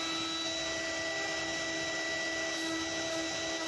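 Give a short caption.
CNC wood router running, its spindle giving a steady high whine over the noise of the bit cutting a fretwork pattern into a wooden panel.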